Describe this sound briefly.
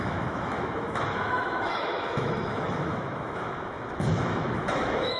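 A futsal ball kicked and thudding on a wooden gym floor.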